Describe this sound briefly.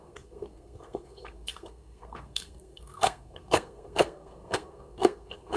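Close-miked eating: a person biting and chewing crunchy food.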